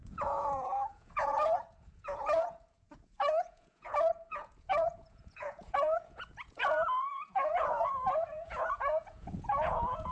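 A pack of rabbit-hunting hounds baying on a rabbit's track, a run of short, repeated calls about one or two a second. The voices overlap and thicken near the end. The baying means the dogs are on the scent of a running rabbit.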